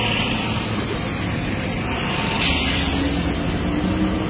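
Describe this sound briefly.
A motor vehicle's engine running, a steady low rumble.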